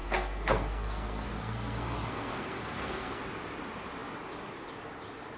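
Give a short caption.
Handling noise as a leatherette tank cover is pulled off a motorcycle's fuel tank.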